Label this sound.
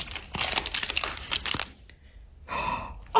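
wrapper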